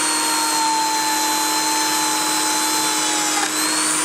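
Lamello Zeta P2 joiner running with its P-System, cutting a Clamex P-10 connector groove into solid wood: a steady high whine that sags slightly in pitch under load and rises again about three and a half seconds in.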